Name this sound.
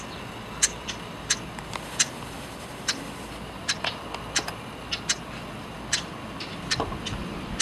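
cactus wren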